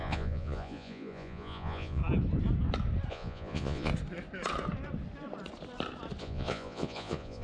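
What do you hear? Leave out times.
Pickleball rally.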